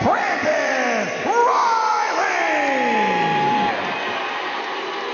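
Ring announcer's drawn-out, bellowed call of a fighter's name, the voice swooping up and sliding down in long stretched syllables and ending on a held note about three and a half seconds in. A crowd cheers underneath.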